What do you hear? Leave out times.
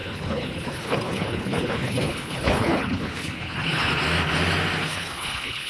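John Deere 6530 tractor's diesel engine running as the tractor drives past pushing a front-mounted snow plough blade, with the rushing noise of snow being shoved aside swelling and fading as it passes.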